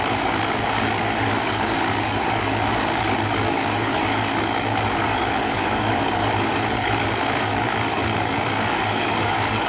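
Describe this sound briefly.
Twin Pratt & Whitney PW127 turboprop engines of an ATR 42-500 running steadily on the ground: a constant propeller drone with a high whine over it, holding one setting with no rise in power.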